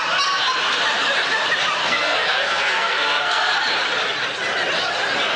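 Live theatre audience laughing, one long, steady laugh.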